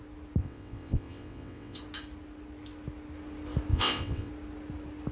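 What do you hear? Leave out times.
Someone eating a mouthful of mushroom gravy, chewing close to the microphone: a few sharp low thumps and soft clicks over a steady low hum.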